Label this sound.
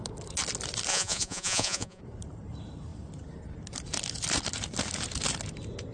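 card pack wrapper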